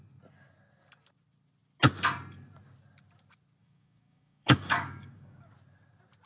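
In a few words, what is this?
air gun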